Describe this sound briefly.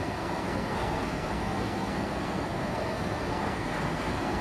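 Steady, loud locomotive noise: a diesel locomotive draws slowly in along the platform beside a standing electric locomotive.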